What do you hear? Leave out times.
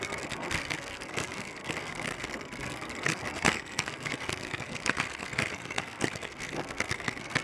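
Steady rush of wind noise on a bike-mounted camera's microphone while riding a track bike at about 25 mph, mixed with the rumble of tyres on the track.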